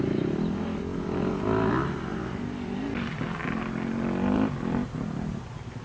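Off-road motorcycle engines revving up and down, their pitch rising and falling.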